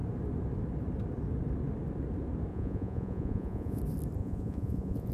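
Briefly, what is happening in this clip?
Steady low roar inside the cabin of a jet airliner in cruise: engine and airflow noise.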